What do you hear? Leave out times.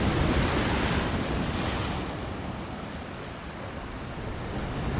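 Distant roar of an Airbus A340-212's four CFM56 jet engines as the airliner taxis out for takeoff, mixed with wind on the microphone.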